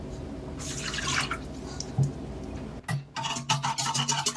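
Water poured from a glass jug into a stainless steel mixing bowl about a second in, then a wire whisk stirring yeast and sugar into the water, clicking rapidly against the metal bowl from about three seconds in.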